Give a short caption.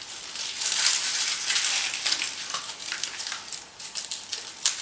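Aluminium foil crinkling and crackling as it is handled and pressed into shape over a tube.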